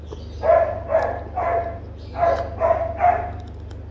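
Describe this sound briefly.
A dog barking in short runs, about eight loud barks in three groups of two or three, over a low steady hum.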